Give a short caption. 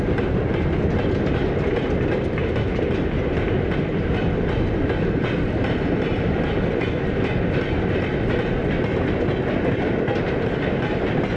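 A steam-hauled goods train running past, the wheels of its wagons clattering steadily and rapidly over the rail joints.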